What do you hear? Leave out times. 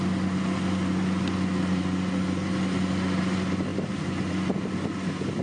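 Kubota DC70 Plus combine harvester's diesel engine running steadily under load as it harvests rice.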